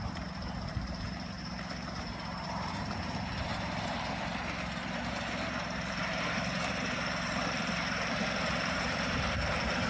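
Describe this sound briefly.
Live steam model locomotive running on the track.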